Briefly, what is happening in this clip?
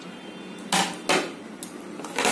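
Slotted steel spoon scraping cooked rice off a plate and knocking against a steel pot as the rice is spooned in, in five short strokes at uneven intervals.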